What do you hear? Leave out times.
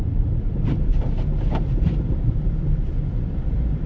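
Steady low rumble of a car driving, heard from inside the cabin.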